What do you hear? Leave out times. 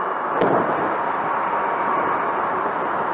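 Hankyu Kobe Line commuter train heard from inside the car while running: a steady rumble and rush of noise with a faint steady whine.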